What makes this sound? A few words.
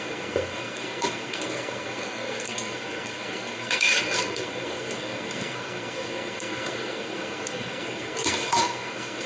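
spatula on pot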